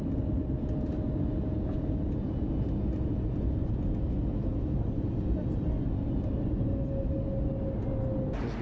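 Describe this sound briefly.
Jet airliner engines and cabin noise heard from a window seat: a loud, steady rumble with a held hum as the plane moves over the airfield.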